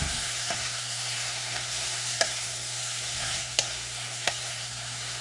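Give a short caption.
Food sizzling in a frying pan, with scattered clicks and scrapes of a utensil stirring it, over a steady low hum.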